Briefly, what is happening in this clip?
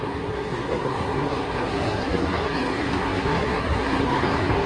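Indian Railways WAP-4 electric locomotive and its train rolling slowly past along the platform: a steady hum and rumble of the locomotive and wheels, growing louder as it draws level.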